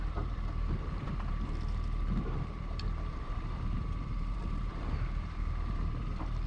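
Boat motor running steadily with a low rumble and a constant high whine, with wind on the microphone.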